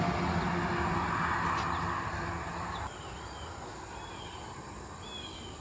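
A vehicle's engine hum fading away, ending about two and a half seconds in. Then quiet outdoor background with faint high chirps about once a second.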